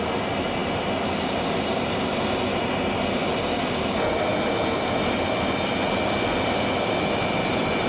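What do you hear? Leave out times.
Jet engine running: a steady rush with high whining tones over it. Its level and tone change abruptly several times.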